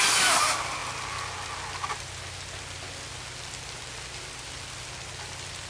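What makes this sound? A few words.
electric chainsaw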